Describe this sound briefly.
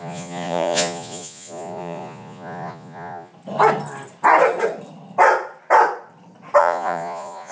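Two dogs, a Rottweiler and a Rhodesian ridgeback mix, growling in play while tugging at a plush toy.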